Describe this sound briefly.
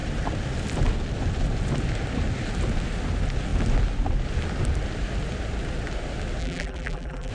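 Car driving in the rain, recorded by a dashcam: a steady low rumble of engine and tyres on the wet road under an even hiss of rain.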